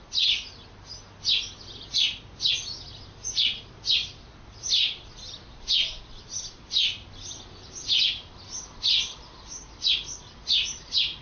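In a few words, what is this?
house sparrow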